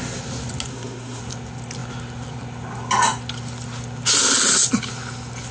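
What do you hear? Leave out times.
A person slurping makguksu buckwheat noodles.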